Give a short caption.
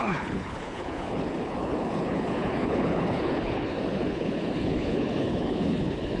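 Surf breaking and washing up a sandy beach, swelling and easing several times, with wind buffeting the microphone.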